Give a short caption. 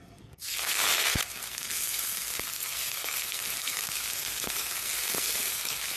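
Sliced onions dropped into hot mustard oil in an aluminium kadai.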